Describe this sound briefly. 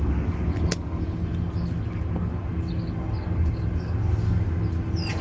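Small birds chirping outdoors in short, scattered high chirps over a low steady hum.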